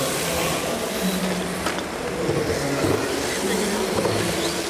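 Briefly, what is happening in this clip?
1/10-scale electric RC drift cars running on an indoor track: a steady rush of motor and tyre noise over a wavering background hum.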